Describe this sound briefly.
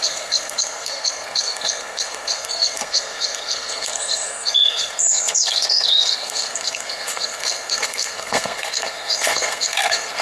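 Logs burning in a steel fire box, crackling and popping over a steady high hiss.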